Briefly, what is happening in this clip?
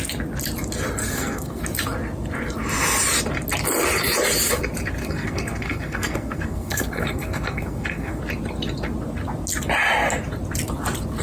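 Close-miked chewing of braised chicken, with small wet mouth clicks and smacks throughout.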